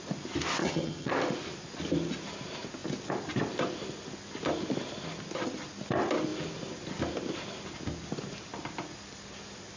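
Scattered light clicks and taps of a hand-held Phillips screwdriver turning screws into a motorcycle's plastic airbox cover. The loudest taps come at about one and six seconds in.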